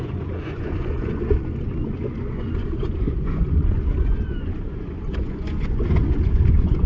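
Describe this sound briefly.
Wind rumbling on the microphone over small waves lapping against shoreline rocks, steady throughout with faint scattered ticks.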